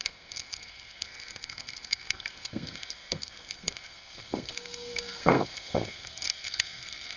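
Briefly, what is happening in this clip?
Scattered metal clicks and clinks as a steel indicator plate and its screws are handled and fitted onto a garden tractor's transmission housing.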